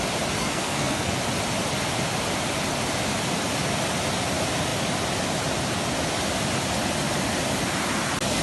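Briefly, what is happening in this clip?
A torrent of muddy water cascading over boulders below a tall waterfall: a loud, steady rush of water.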